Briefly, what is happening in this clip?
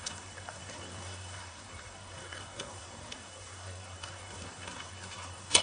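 A pot of miso soup bubbling on the stove, with a fine crackle of bubbles over a steady low hum. A few sharp knocks cut through.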